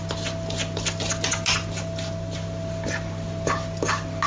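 Sticky brioche dough being worked out of a metal mixing bowl by hand: scattered light clicks and knocks of fingers and bowl rim against the metal, in two clusters, the sharpest click about one and a half seconds in. A steady low hum runs beneath.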